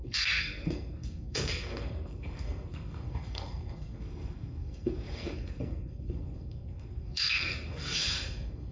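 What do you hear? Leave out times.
Dry dog kibble dropped onto a hard vinyl floor, rattling and scattering.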